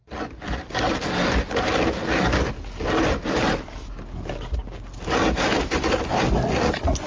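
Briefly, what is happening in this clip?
A Great Pyrenees puppy growling in a short series of play growls.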